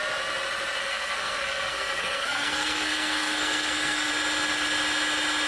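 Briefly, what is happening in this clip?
Black & Decker cordless drill boring a rivet hole through a knife sheath.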